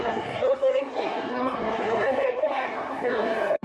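Excited chatter of several women's voices talking and exclaiming over one another, broken by a brief cut just before the end.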